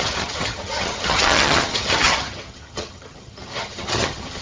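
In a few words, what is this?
cat tunnel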